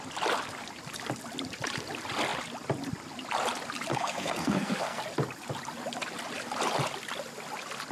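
Kayak paddle strokes in calm river water: quiet splashing and dripping from the blades about once a second.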